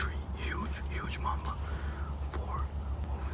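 A man whispering softly, too faint for words to be made out, over a steady low rumble.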